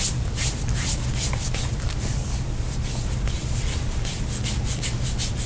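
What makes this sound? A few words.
massage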